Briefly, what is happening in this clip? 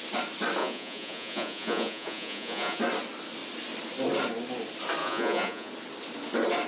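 People eating pasta at a table: slurping and chewing noodles, with short clinks of forks and spoons on plates and bowls and a bit of brief laughter and murmured voices.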